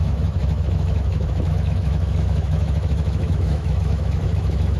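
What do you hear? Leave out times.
406 cubic-inch small-block Chevy V8 in a Chevrolet Nova, idling steadily with a low, even run. Wind buffets the microphone in gusts.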